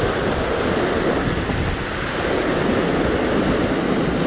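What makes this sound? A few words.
ocean waves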